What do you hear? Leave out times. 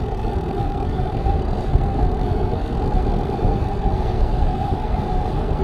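Chainless road bicycle coasting downhill.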